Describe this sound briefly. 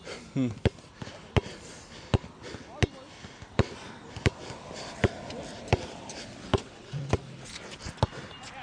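A basketball being dribbled on a hard court: a long run of sharp, quick bounces at an uneven pace, with a few short vocal sounds between them.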